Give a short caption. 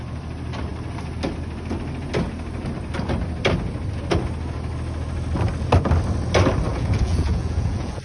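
Natural-gas Autocar ACX garbage truck's engine running while its Curotto Can arm lifts and dumps a trash cart, with a series of sharp knocks and bangs from the cart and arm.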